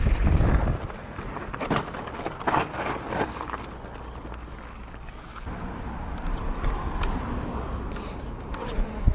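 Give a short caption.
Mountain bike ridden fast downhill: tyres rolling over dirt and gravel.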